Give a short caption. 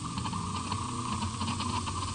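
Singer 101 sewing machine's freshly reassembled potted brushed motor running without load on a foot controller, purring, its pitch rising and falling with the pedal.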